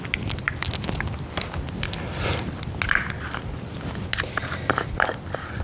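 Scattered small clicks and taps from a powder brush and powder compact being handled, with the sharpest click about three seconds in.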